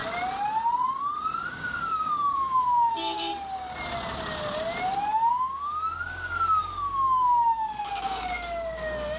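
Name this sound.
ambulance siren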